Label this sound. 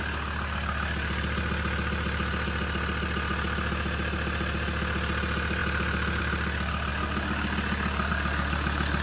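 diesel engine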